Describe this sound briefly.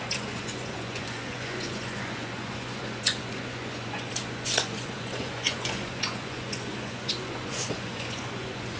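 Close-miked eating sounds: a man chewing and smacking mouthfuls of rice and fish curry, with many short sharp clicks as his fingers mix rice on a steel plate. A steady low hum sits underneath.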